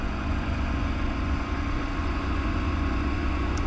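Motorcycle engine running steadily at cruising speed, heard from the rider's seat, with a constant low rumble beneath it.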